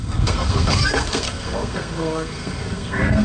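Low, steady engine rumble of a game-drive vehicle running, with brief voices over it.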